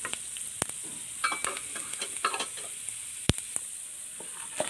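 Chana dal and urad dal frying in a little oil in a stainless steel pan with a steady high sizzle, stirred and scraped with a wooden spatula. A few sharp clicks stand out, the loudest about three and a half seconds in.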